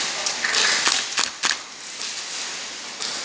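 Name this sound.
airsoft gun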